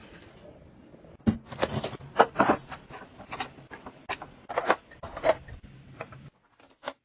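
An electric lint shaver's motor whirs for a moment and cuts off. Then comes a run of sharp plastic clicks and taps, about two a second for some five seconds, as toothbrushes and clear cups are snapped into a plastic wall-mounted toothbrush holder.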